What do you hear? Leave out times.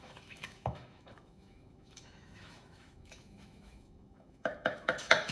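Kitchen knife carving the breast off a crispy-skinned air-fried whole chicken on a plastic cutting board: quiet slicing with a few small ticks.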